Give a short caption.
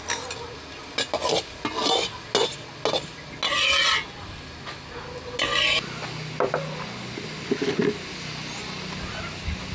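Metal spatula scraping and clinking against an aluminium wok, stirring sesame seeds as they dry-toast.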